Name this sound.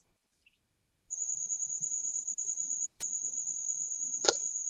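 cricket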